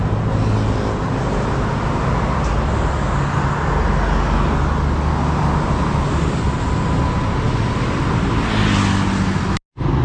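Steady road traffic: cars and motorbikes running on a busy street, with a continuous low engine hum. The sound breaks off in a brief drop-out a little after nine and a half seconds in.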